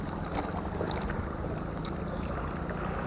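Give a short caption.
Wind on the microphone and sea water washing against a rock breakwater, under a steady low engine drone, with a few light ticks scattered through.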